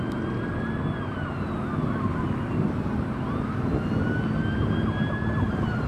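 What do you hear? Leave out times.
Fire truck siren in a slow wail.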